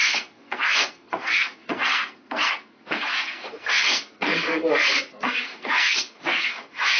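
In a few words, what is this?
sponge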